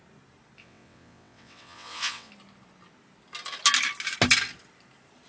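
Drink bottle being lowered and handled, clinking and clattering in two quick spells a little under three and a half seconds in. About one and a half seconds in there is a short breathy sound, likely an exhale after drinking.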